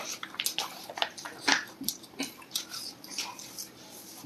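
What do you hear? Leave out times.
Close eating sounds of two people chewing pizza: many small clicks, smacks and crust crackles.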